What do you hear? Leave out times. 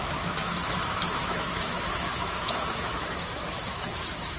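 Gusty wind with a rain shower falling.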